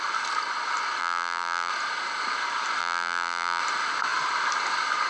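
Steady churning and bubbling of water at the hull of a swamped boat being raised with air lift bags, with a single sharp knock about three and a half seconds in.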